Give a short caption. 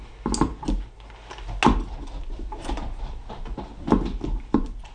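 Handling noise: irregular knocks, taps and rubbing as a phone is fitted onto and adjusted on a stand, with low rumbling bumps.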